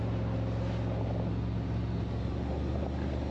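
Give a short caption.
27-foot Baja powerboat's engine running steadily underway, its note shifting a few times as the throttle changes. Wind and water rush past the whole time.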